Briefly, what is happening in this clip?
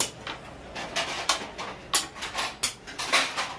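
Metal serving spoon clinking and scraping against a wide metal rice pan and ceramic plates as pulao is dished out, in quick irregular clanks.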